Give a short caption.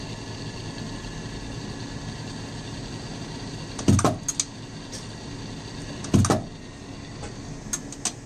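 Small metal lathe running with a steady hum, broken by sharp metallic clunks as tools on the turret are brought up to a small stainless steel screw.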